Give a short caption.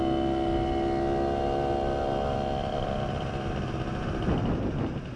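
A small motorcycle engine running while on the move, with road and wind noise.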